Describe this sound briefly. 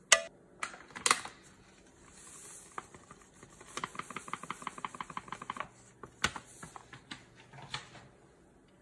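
Chopsticks stirring flour into wet batter in a glass bowl: soft wet stirring with light ticks against the glass.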